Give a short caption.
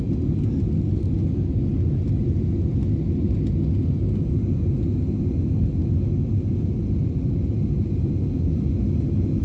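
Steady low rumble of a passenger plane's engines and airflow, heard from inside the cabin.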